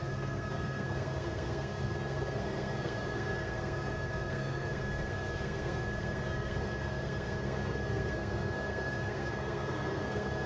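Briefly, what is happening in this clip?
Tour helicopter heard from inside the cabin during landing: a steady low drone with a thin, steady high whine over it, unchanging throughout.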